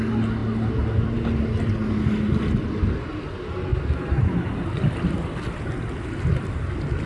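Jet ski engine running at a steady pitch, fading out about two seconds in as the craft slows near the shore, with wind buffeting the microphone and sea water splashing. A lower engine hum comes back near the end.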